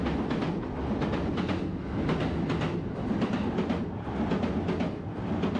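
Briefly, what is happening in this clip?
An E209-series electric commuter train crossing a riveted steel girder bridge overhead.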